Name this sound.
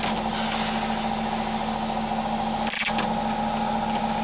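shower door roller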